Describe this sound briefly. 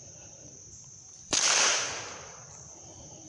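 Three single shots from a Marlin Model 60 .22 rifle fired as a group to check its sight adjustment.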